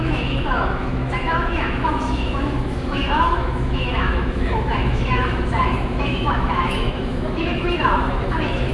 新竹火車站, Hsinchu City - walking into the Station
From the station hall, Walk into the station platform, Station information broadcast